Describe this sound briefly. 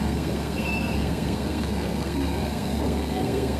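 Steady road traffic noise with a low engine hum.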